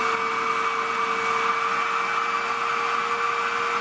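Vacuum motor running steadily with a constant whine, its hose sucking fine dust from a bucket through a cyclonic separator and a wet scrubber.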